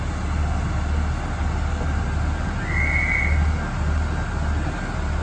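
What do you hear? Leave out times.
Northern Ireland Railways Class 3000 diesel multiple unit standing at the platform, its underfloor diesel engines idling with a low, steady rumble.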